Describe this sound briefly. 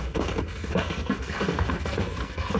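Wooden stick stirring thick liquid detergent in a plastic basin.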